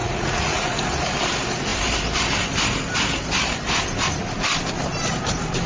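Dry sand poured from a plastic tub into a plastic basin: a steady hiss of falling grains on plastic, with a series of short louder rushes in the middle.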